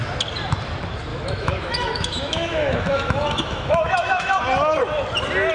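Live indoor basketball play: a ball dribbled on a hardwood court and sneakers squeaking in quick, overlapping short chirps, over a steady murmur of crowd voices in a large gym.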